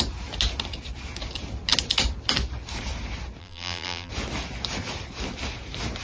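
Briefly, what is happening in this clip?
Light plastic and metal clicks and taps from a Quad Lock phone-mount bracket being handled and taken off its handlebar mount. There are a few single clicks.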